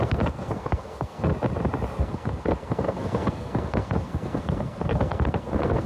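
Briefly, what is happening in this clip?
Passenger train running at speed, heard through an open carriage window.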